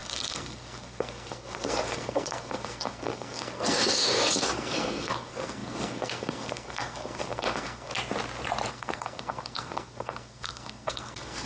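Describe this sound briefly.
Close-up eating sounds of a cream-filled, flaky pastry: crisp bites and chewing, a run of short irregular crunches with some louder than others.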